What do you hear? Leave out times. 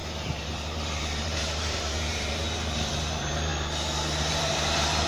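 WDP-4B diesel-electric locomotive's two-stroke EMD 710 engine running as the train approaches, a low steady drone that grows gradually louder.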